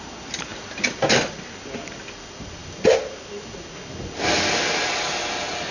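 A few light metallic clicks and one sharp clank from work on a small narrow-gauge steam locomotive. Then a hiss of steam starts suddenly and slowly dies away.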